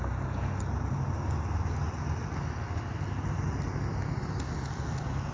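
A steady low rumble with a faint hiss above it, and a few faint clicks.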